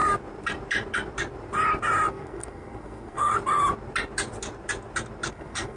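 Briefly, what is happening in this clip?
Pet cockatiel chattering.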